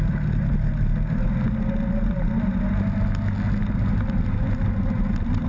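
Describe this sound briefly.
Off-road vehicle's engine running under way on a dirt trail, its pitch rising and falling with the throttle over a steady low rumble.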